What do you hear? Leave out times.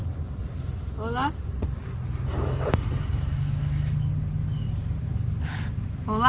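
Car engine idling steadily, heard from inside the cabin.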